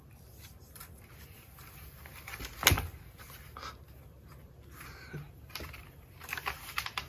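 Cats' claws scratching and picking at a corrugated cardboard scratcher, a run of small irregular clicks and scrapes, with one loud thump about two and a half seconds in.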